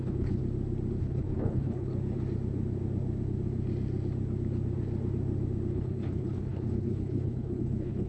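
The submarine's engine running steadily at slow speed during a quayside approach: a constant low drone.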